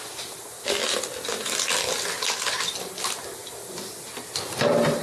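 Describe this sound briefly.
Hydrogen peroxide being poured from a plastic jug into a plastic water bottle.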